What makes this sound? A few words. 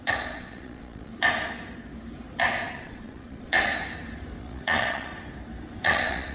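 metronome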